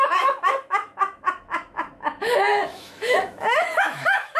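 A man and a woman laughing hard together, in quick pitched bursts about four or five times a second.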